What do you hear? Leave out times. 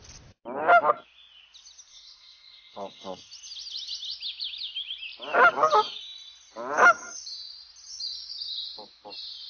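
A run of different animal sounds: a few short calls over high chirring.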